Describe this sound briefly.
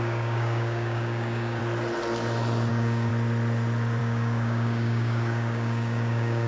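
Spear & Jackson 40V cordless rotary lawnmower running as it cuts grass: a steady electric motor and blade hum, dipping briefly now and then.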